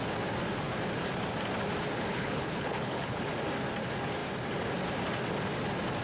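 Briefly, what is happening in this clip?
Alco WDM3A diesel locomotive's multi-tone air horn heard from the cab.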